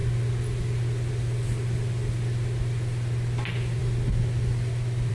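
Steady low hum of fans, with a single sharp click about three and a half seconds in as a snooker cue strikes the cue ball, followed by a soft knock.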